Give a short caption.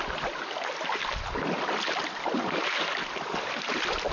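Water sloshing and splashing, with irregular louder splashes, as someone wades through a shallow stream.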